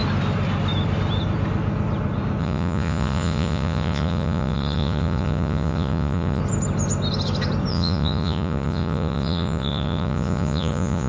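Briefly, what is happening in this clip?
A narrowboat's engine running steadily.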